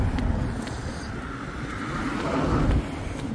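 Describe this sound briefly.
Stiletto heels clicking on brick paving at a walking pace, a few sharp clicks, mostly covered by a louder rushing rumble of road traffic.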